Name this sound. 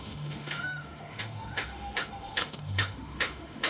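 clicking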